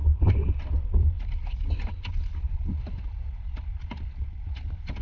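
Water sloshing around a floating plastic tub of blue crabs, heard as a low rumble on the microphone that is loudest from about half a second to a second in. Scattered sharp clicks and knocks come from the tub being handled.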